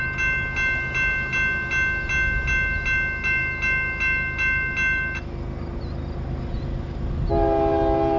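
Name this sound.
train horn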